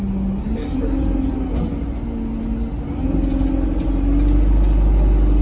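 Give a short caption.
ADL Enviro200 single-deck bus driving, heard from inside the saloon.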